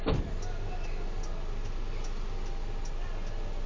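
Fire truck's engine running low and steady, heard inside the cab while it creeps through traffic, with faint regular ticking about twice a second. A single sharp thump comes about a third of a second in.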